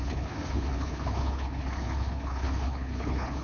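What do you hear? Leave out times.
Harmeet combine harvester's engine running steadily with a low drone as the machine drives slowly past.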